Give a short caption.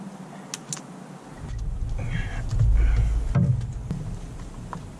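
Hands working rubber vacuum hoses and clamps off a car engine's intake manifold: scattered clicks and knocks of hose and fittings. A low rumble comes and goes in two long stretches and breaks off sharply between them.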